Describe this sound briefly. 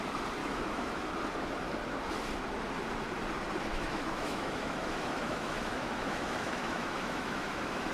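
Water rushing steadily down a narrow stream channel.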